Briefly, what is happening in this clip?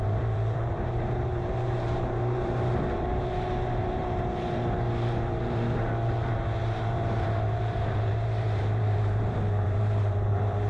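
Small boat's outboard motor running steadily under way, its pitch shifting slightly up and down a few times.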